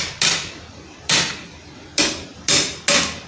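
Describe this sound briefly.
A pair of steel blacksmith's tongs used as a hammer, striking a red-hot Turk's head knot of quarter-inch steel rod clamped in a vise: sharp metal-on-metal taps, each with a brief ring.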